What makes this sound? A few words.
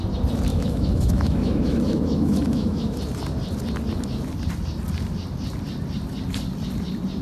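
outdoor ambience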